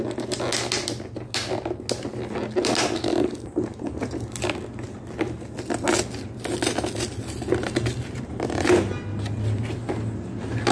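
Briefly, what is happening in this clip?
Clear plastic blister packaging and cardboard of a Pokémon card collection box being handled and opened: irregular clicks, crackles and rustles.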